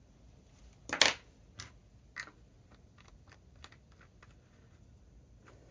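Small objects being handled and set down on a tabletop: one louder clack about a second in, then a few light clicks and taps.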